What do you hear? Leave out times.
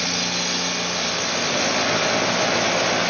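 A few clicks as the disconnect pull-out block is pushed home.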